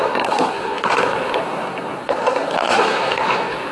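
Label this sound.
baseball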